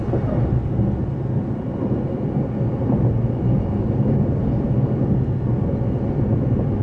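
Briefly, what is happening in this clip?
Cabin noise inside a motor car of an E353-series electric limited express running at speed: a steady low rumble of wheels on rail and running gear.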